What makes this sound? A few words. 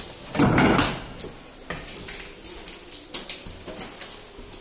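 thud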